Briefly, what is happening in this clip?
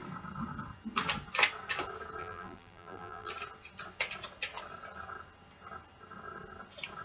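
A deck of playing cards being shuffled by hand: irregular soft clicks and rustles of the cards slapping and sliding together.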